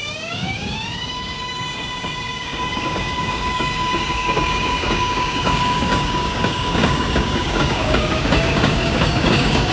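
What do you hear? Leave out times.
Kawasaki R188 subway train pulling out of an elevated station.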